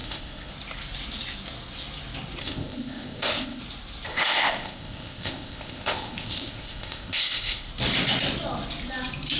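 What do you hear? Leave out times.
Dishes being washed by hand at a kitchen sink: ceramic plates and cutlery clinking and clattering in irregular short bursts, with the tap running.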